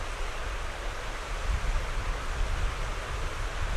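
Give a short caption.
River water rushing steadily, an even hiss.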